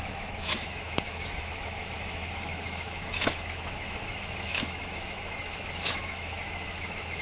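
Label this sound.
knife chopping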